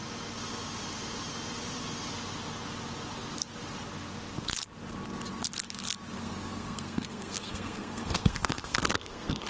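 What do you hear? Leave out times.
A steady hiss with a low hum.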